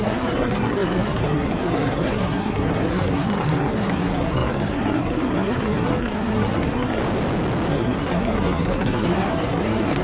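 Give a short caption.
Multiplex FunCub RC plane's electric motor and propeller in flight, picked up by the plane's onboard camera as a loud, steady rushing drone without a clear pitch.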